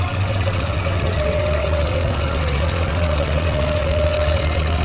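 Diesel tractor engine running steadily at a low pitch, with a thin wavering higher whine over it.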